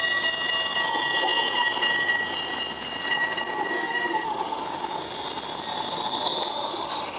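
RET Alstom Citadis tram rolling past at close range, its wheels giving a high steady squeal that stops about halfway through while the rolling noise goes on.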